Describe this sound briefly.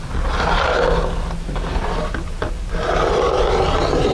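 Pencil drawn along a model rocket's paper body tube beside an aluminum angle-extrusion guide, marking fin lines.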